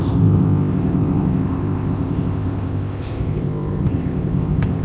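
Motor vehicle engine running with a steady low drone, amid road traffic noise.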